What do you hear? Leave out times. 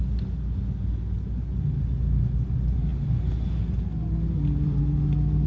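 Low rumble of a train running on the rails, heard from inside the car.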